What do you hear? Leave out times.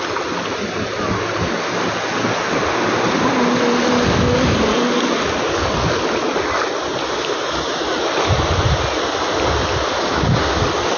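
Sea surf breaking and washing up a sandy beach.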